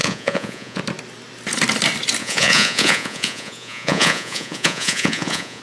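Protein powder scooped into plastic shaker bottles, with the scoop and containers clattering. There is a run of sharp clicks and taps, and a denser scraping, pouring stretch about one and a half to two and a half seconds in.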